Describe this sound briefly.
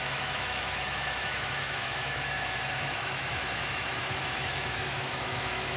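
Mechanical bell of an AŽD 71 level-crossing warning device ringing rapidly and without a break. A ZSSK passenger train approaches and runs across the crossing; its engine and wheels get gradually louder.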